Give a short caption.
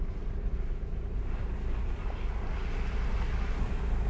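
Off-road 4x4 driving along a rough dirt track, heard from inside the cab: a steady engine drone under a loud low rumble and noise from the track and wind.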